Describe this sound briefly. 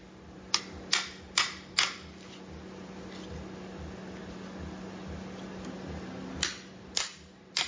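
Claw hammer striking the spine of a steel machete, driving the blade through a permit fish to cut it into steaks.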